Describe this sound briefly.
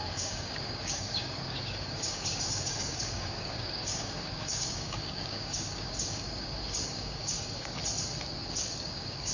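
Outdoor insect chorus.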